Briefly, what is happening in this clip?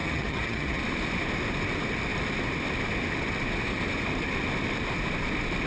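Steady rush of a stream and small waterfall.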